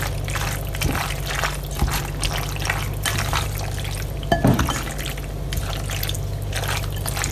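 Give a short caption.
Wet, squelching stirring of tomato sauce through penne pasta with a silicone spatula in a ceramic dish.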